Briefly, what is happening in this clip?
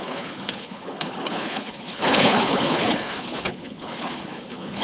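Heavy thunderstorm downpour, rain pouring down hard.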